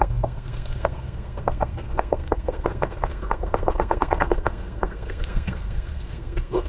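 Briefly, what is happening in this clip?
Chalk writing on a blackboard: quick runs of taps and short scratches as letters are chalked, in several bursts separated by brief pauses.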